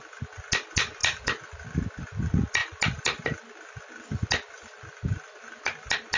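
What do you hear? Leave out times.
Thin steel hand chisel cutting and scraping into a carved hardwood dome, heard as short irregular clusters of sharp clicks, over a steady hum.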